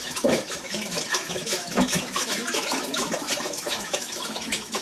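Water running from a kitchen tap into a sink and splashing irregularly, with small knocks and clatters mixed in.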